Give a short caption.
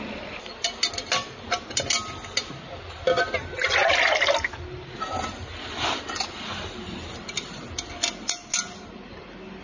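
Metal camp pots, lids and mugs clinking and scraping as they are handled and set down.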